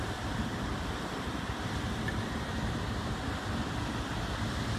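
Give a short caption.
1500 kVA diesel generator set running steadily with a loud, even engine drone and low hum, unloaded before its 50% step-load test.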